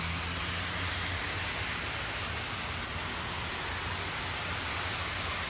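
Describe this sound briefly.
Steady hiss of traffic on a wet, slushy road, with a low rumble underneath and slow swells as vehicles pass.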